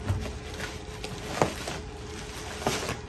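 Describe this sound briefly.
Rustling and crinkling of bubble wrap and plastic wrapping as parts are handled inside a wooden shipping crate, with a few short, sharp knocks and clicks spread through it.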